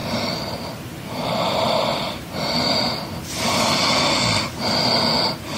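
Breathing close to the microphone: short, hissy breaths in and out, about one a second.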